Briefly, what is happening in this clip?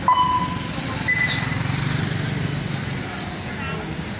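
Radio time-signal pips over a public loudspeaker.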